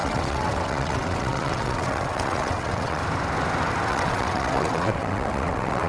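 Steady engine noise of idling motors, an outboard motor and vehicle engines, with a slight change in the sound about four and a half seconds in.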